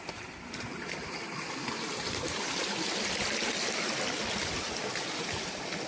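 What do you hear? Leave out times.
Shallow rocky stream running and trickling over stones.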